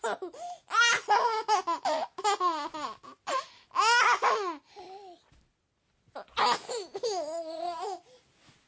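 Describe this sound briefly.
A baby laughing, high-pitched giggles in quick bursts, in several stretches with two short pauses.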